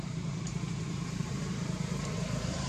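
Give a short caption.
Steady low motor hum, even throughout, with a few faint clicks.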